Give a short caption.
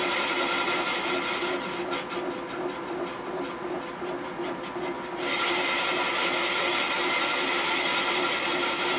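Serdi valve-seat machine spindle driving a boring cutter into a cast-iron Pontiac 455 cylinder head, cutting the valve seat pocket out for a press-fit seat insert.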